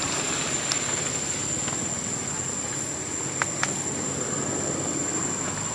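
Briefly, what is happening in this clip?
Outdoor background noise with a steady high-pitched whine throughout and a few faint ticks, scattered and irregular.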